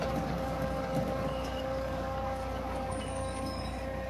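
Tractor engine running steadily as it pulls a seed drill sowing rice, a constant hum with a held whine, with light rattling and clicking from the drill's seed-metering gear and frame.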